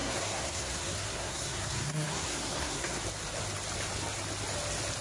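Steady rush of water from an artificial waterfall pouring into a swimming pool.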